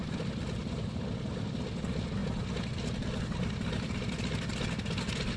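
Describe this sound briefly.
Grumman FM-2 Wildcat's Wright R-1820 nine-cylinder radial engine running steadily at low taxiing power, its propeller turning.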